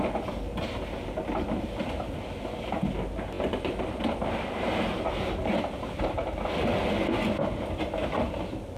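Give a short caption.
Handling of a large cardboard toy box with a clear plastic window: scattered taps, knocks and rubbing as hands turn it over and slide across it.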